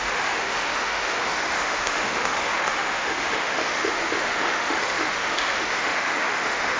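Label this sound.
applause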